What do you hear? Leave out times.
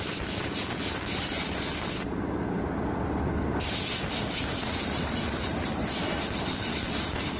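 Compressed-air blow gun hissing as it blows dust out of a dirty pleated air filter.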